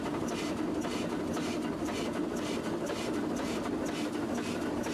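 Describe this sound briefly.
Shay geared steam locomotive running, heard from inside its cab.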